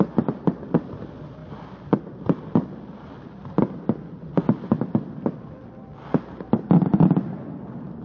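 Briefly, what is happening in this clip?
Fireworks display: a rapid, uneven stream of sharp bangs from bursting shells.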